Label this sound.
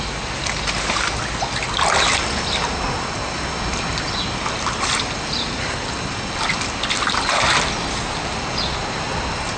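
otter splash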